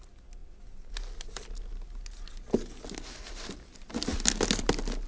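A wrapped shoebox being handled and turned over: wrapping paper and gold mesh ribbon crinkling, with small cardboard knocks. The rustling is busiest a little after three and a half seconds in.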